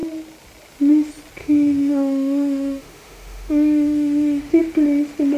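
A man humming a series of steady, low closed-mouth 'mm' notes, about five of them, each held for up to a second or so with short breaks between.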